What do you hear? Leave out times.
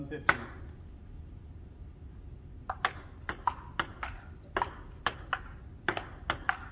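Table tennis ball being played in a rally.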